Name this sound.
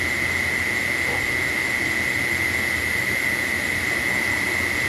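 crickets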